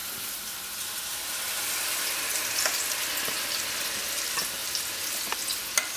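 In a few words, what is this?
frying batter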